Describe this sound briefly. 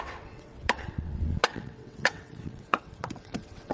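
Wooden baton striking the spine of a TOPS Steel Eagle 111A Hunter's Point knife to drive it down through a block of seasoned wood.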